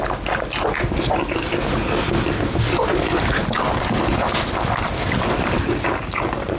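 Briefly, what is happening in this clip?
Close-up mouth sounds of eating fufu with slimy okro soup by hand: wet biting and chewing with many short, irregular clicks.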